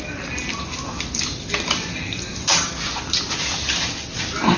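Close-miked eating mouth noises: a few soft smacks and clicks, one sharp smack about two and a half seconds in, and a short low hum near the end.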